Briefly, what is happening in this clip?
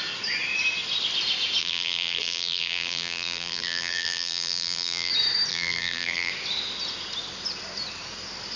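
Several songbirds singing over one another in a busy chorus of overlapping phrases and fast trills.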